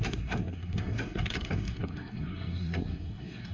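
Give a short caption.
A run of sharp knocks and clicks from fishing gear being handled in a small boat.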